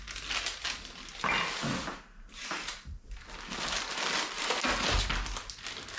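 Clear plastic parts bags crinkling as they are handled and opened, in irregular bursts, the loudest about one and a half seconds in and again about four and a half seconds in.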